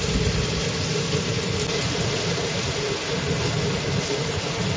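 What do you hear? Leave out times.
Steady low machine hum that runs on evenly, with no clear change.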